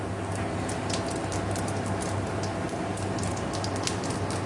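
Radhuni seeds crackling and spitting in hot oil in a kadai, the tempering (phoron) for dal: quick irregular pops over a steady hiss, thinning out near the end.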